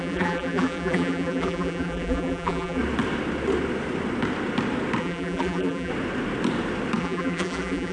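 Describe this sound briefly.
Many basketballs bouncing on asphalt at once, a dense unbroken patter of bounces.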